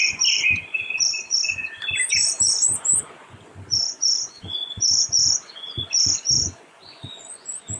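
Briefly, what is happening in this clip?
Wild songbirds in a spring forest.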